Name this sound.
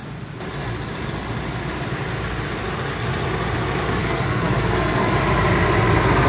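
vehicle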